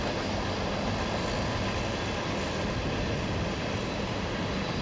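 Freight train of hopper cars rolling past: a steady rumble of steel wheels on the rails.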